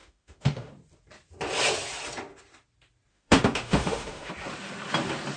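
Large metal sheet pan handled and set down on a metal worktable, landing with a sudden clatter about three seconds in, after a stretch of rustling and handling noise.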